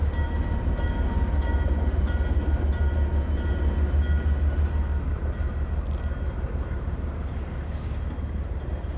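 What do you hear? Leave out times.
ALCO S-6 diesel switcher's engine rumbling under load as it hauls a cut of freight cars up a street grade.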